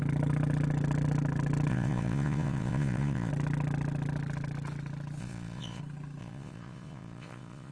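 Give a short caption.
Mazda RX-7 FD3S 13B twin-turbo rotary engine idling steadily through its aftermarket exhaust. The pitch holds steady throughout.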